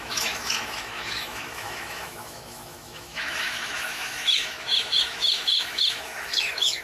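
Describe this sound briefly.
Tomato paste sizzling in hot oil and spices in a frying pan, stirred with a wooden spatula: the tadka for a dal.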